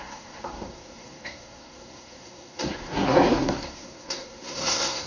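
Kitchen handling noise: a ceramic plate being slid and shifted on a plastic cutting board, two scraping stretches about three and five seconds in, with a sharp knock between them.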